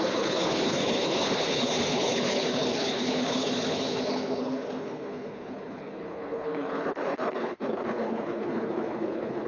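A pack of NASCAR Craftsman Truck Series V8 race trucks running at full speed past the trackside microphones. The sound eases off about five and a half seconds in, then builds again as more trucks come by.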